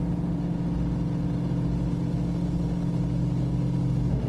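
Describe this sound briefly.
Construction machinery engine running steadily at an even pitch.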